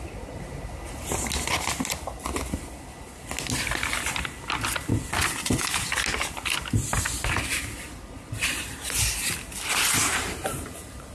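Pages of an IKEA catalogue being handled and turned: paper rustling and crinkling with many sharp crackles, and a longer swish of a page turn about ten seconds in.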